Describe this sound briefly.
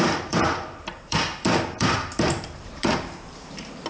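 Hammer striking scrap to knock parts off.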